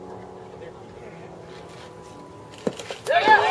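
A baseball bat striking a pitched ball about two and a half seconds in, one sharp crack, followed immediately by loud shouting and cheering from spectators.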